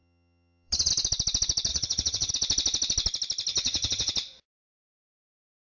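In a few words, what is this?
bird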